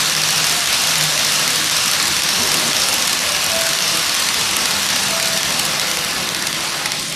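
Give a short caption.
N gauge model of a JNR 185 series electric train running on its track.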